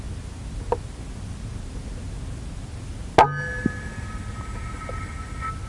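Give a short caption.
A single shot from a .25-calibre FX Impact M3 PCP air rifle.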